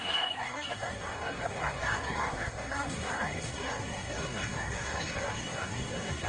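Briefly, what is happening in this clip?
Hubbub of many people talking at once, with motor traffic rumbling underneath: motorcycles and a three-wheeler auto-rickshaw passing on the street.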